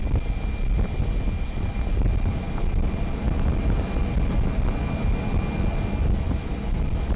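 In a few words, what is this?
burner can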